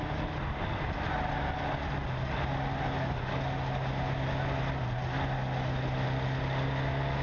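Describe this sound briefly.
Onboard sound of a ministox racing Mini's engine running hard at fairly steady high revs, its pitch dipping slightly now and then, over continuous road and wind noise.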